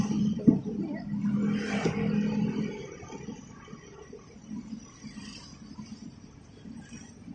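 A steady engine hum from a nearby vehicle runs for about three seconds, then dies away. A single sharp knock comes just under a second in. After that only faint, scattered knife work on the fruit is heard.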